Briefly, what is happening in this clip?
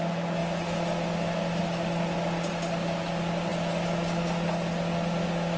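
Steady mechanical hum of a small electric motor, such as a kitchen fan.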